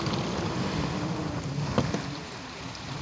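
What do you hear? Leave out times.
Steady low rumble of wind and sea on a fishing boat's deck.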